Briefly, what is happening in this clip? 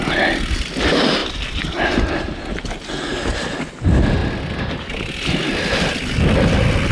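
A mountain bike rolling along dirt singletrack: a steady rumble of tyres on the trail with the bike rattling, and several sharp knocks from bumps.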